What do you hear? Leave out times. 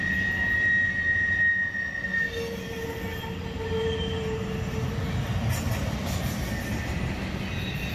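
Double-stack intermodal freight train's container well cars rolling past: a steady rumble of steel wheels on rail with thin, high wheel squeals that come and go.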